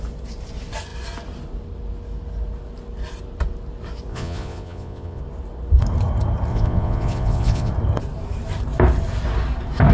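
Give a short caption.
A gloved hand rubbing flour over rolled-out croissant dough.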